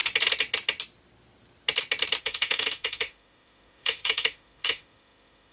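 Relay in a VXT-24 boiler water-feed controller chattering in four bursts of rapid, erratic clicks, the longest about a second and a half. This is the sign of water shorting the manual feed switch intermittently, so the relay keeps firing the feed valve and bypassing the anti-flooding program, enough to flood the boiler.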